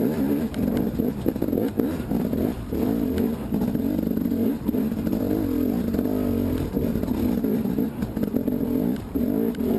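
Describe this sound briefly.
KTM 300 two-stroke enduro motorcycle engine revving up and down under constant throttle changes while climbing over rocks and roots, with knocks from the bike over rough ground.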